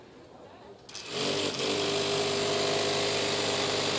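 FRC competition robot's intake and conveyor rollers switching on about a second in and then running steadily: electric motors whining with a hum of rows of spinning compliant wheels, as a foam power cell is drawn in.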